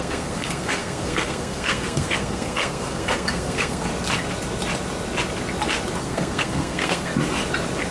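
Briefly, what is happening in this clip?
Tableware clatter at a meal: irregular light clicks and taps of a fork against wooden plates, with a stainless steel bowl set down on a wooden table.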